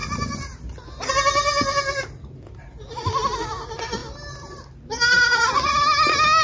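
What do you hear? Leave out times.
Goats bleating, about eight separate calls one after another, several of them long and wavering in pitch.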